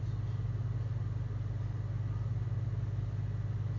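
A steady low hum with nothing else standing out.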